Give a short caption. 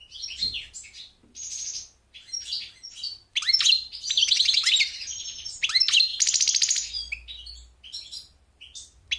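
European goldfinch singing: bursts of fast, high twittering and chirps.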